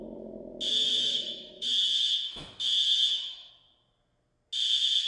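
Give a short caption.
Smoke alarm beeping in groups of three.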